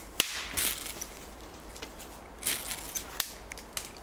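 Fire steel (ferrocerium rod) scraped hard with a metal striker in several quick rasping strokes, each about a second apart, throwing sparks onto birch-bark tinder to light it.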